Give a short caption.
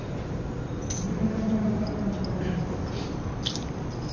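Small metal bolts, nuts and washers clinking while being handled and assembled.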